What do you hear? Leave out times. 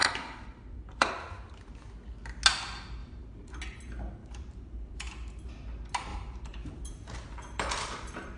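Handling noises from threading a Juki MO-6700DA serger: scattered light clicks and taps.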